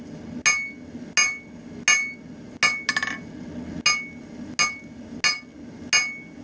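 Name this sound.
hammer and anvil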